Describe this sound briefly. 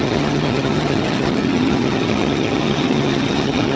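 Miniature belt-driven wheat thresher machine running, with a steady whirring drive hum and rattle. The hum drifts slightly up in pitch.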